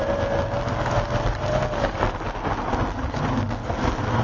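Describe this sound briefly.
A 1988 Porsche 911's air-cooled flat-six heard from inside the cabin while being driven hard through corners, its pitch falling and rising again and again as the driver lifts, shifts down and accelerates out.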